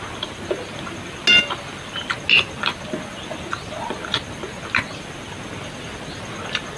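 A metal spoon clinking against a glass bowl, several short, sharp clinks spread over a few seconds, with quiet chewing of siomay between them.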